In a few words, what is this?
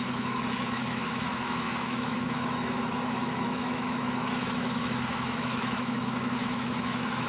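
tamping machine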